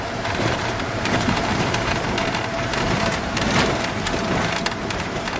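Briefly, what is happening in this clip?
Cabin noise of a vehicle driving a gravel road: tyres on gravel and the engine running, with a faint steady hum.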